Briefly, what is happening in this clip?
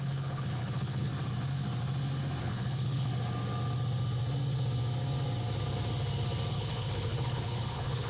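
Norfolk Southern EMD SD40-2 diesel-electric locomotives pulling a train past at close range. The engines' deep drone grows louder and rises in pitch as the units come by.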